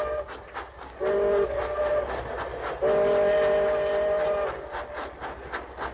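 A train whistle sounds a chord of several steady tones in three blasts: a short one about a second in, a longer one of nearly two seconds about three seconds in, and a third starting near the end. Under it runs the fast rhythmic clatter of a moving train.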